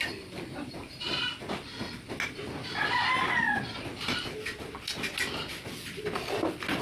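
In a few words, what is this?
chicken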